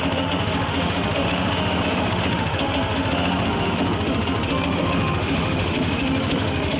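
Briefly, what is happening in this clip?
Craftsman push mower's 4.5 hp Tecumseh single-cylinder engine being started.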